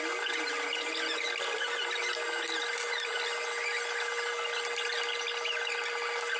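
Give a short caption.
Fast-forwarded eating sounds: a metal spoon clicking and scraping on a ceramic plate in quick, dense ticks, with a few wavering, raised-pitch tones.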